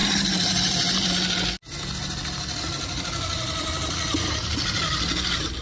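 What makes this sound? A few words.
RC toy truck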